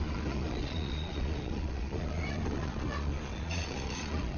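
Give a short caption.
Open-top hopper cars of a freight rock train rolling past at close range: a steady rumble of steel wheels on rail, with brief, scattered high squeals from the wheels.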